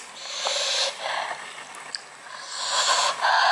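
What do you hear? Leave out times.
A person eating spicy stir-fried instant noodles: irregular wet chewing, mouth smacks and short slurps.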